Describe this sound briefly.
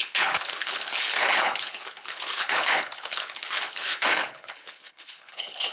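Kitchen food-prep sounds: dishes, bowls and utensils clinking and clattering.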